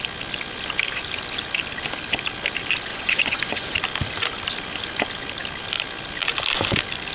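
Underwater river ambience: a steady crackle of small ticks and pops, with a cluster of sharper, louder clicks about five and a half to six and a half seconds in.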